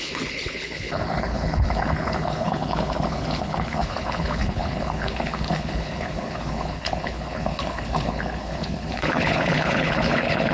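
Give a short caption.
Pan of spicy fish stew (maeuntang) boiling and bubbling.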